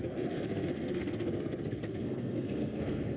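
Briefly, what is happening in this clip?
Roller coaster train running along its track, heard from the front seat: a steady rumble of wheels on rail.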